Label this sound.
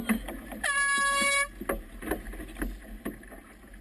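air horn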